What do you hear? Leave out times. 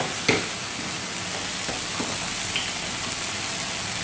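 Water morning glory stir-frying in hot oil in a nonstick pan: a steady sizzle.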